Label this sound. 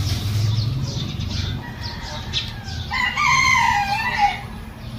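rooster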